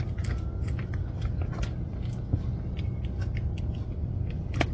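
Scattered light clicks and crinkles of a brake-pad package and its plastic wrapping being pried open and handled, over a low steady hum.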